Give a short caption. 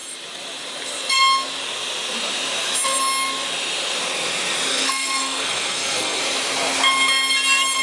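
Spindle of an LH-5101-S CNC router running at high speed, its bit carving a relief into a wooden board: a steady high whine over the hiss of the cut.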